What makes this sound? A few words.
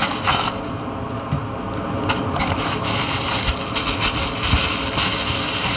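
packaging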